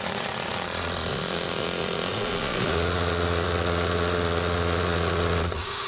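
Ryobi power drill boring a hole into a wallpapered wall, running steadily under load. Its pitch shifts about two and a half seconds in, and near the end the deep part of the sound drops out while the motor keeps spinning.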